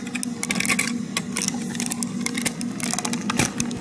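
Close handling noise: a quick scatter of small clicks and knocks as the camera and a wooden build stand are moved about and adjusted, over a low steady hum.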